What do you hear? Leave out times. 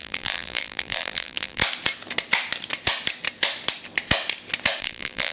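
MAX HD-10FL twin-lever mini stapler stapling again and again through a 20-sheet stack, each stroke a sharp snap.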